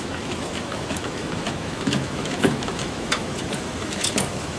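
Light, irregular ticking and tapping from a small dog walking on a Petzen DogTread dog treadmill, its claws striking the moving belt.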